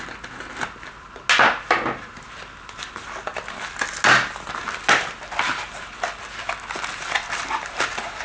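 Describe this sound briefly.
Folding knife slicing through plastic packing tape on a cardboard box, with tape tearing and cardboard flaps being pulled open in scattered scrapes and sharp crackles.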